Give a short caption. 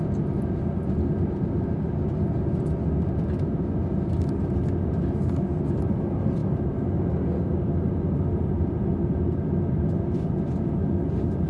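Cabin noise inside a double-decker Green car of a JR East Tokaido Line electric train pulling into a station: a steady hum with rolling noise and a few sharp clicks from the wheels and rails.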